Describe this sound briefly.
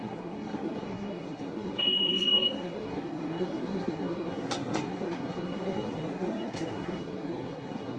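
A Lyon tramway car running, heard from inside at the front: a steady hum and rolling noise.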